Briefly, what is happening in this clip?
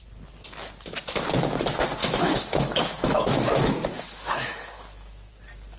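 Thuds and scuffling of hand-to-hand practice bouts: feet shuffling and bodies hitting the floor or mats.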